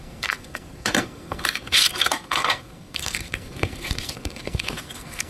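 Folded paper cassette inlay (J-card) being handled and opened out: crisp crinkling and a few sharp snaps for about two seconds, then softer paper rustling that cuts off abruptly near the end.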